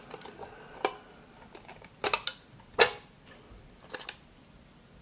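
Scattered small clicks and taps as hands handle and shift the parts and metal case of a partly dismantled aircraft LCD display unit. There are about half a dozen sharp clicks over a few seconds, the strongest about three seconds in.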